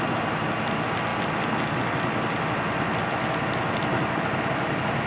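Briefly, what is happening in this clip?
Peterbilt semi truck cruising at highway speed, heard from inside the cab: a steady diesel engine drone under even road and tyre noise.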